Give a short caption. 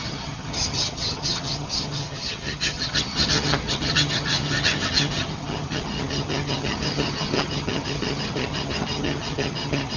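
Fine 1200-grit wet-and-dry paper rubbed by hand over the undercoated diecast cab of a model lorry, in quick back-and-forth strokes that come in bursts: flatting the undercoat before spraying.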